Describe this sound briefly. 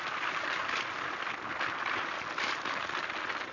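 Wind buffeting the microphone of a moving vehicle, with steady road noise; a constant rushing hiss that flutters in strength.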